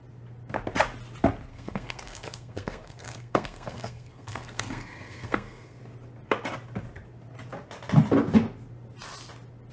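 A Topps Finest hobby box being torn open by hand: plastic wrap and cardboard tearing and crinkling, with sharp snaps and taps, then its foil card packs rustling as they are lifted out. Near the end come several short swishes.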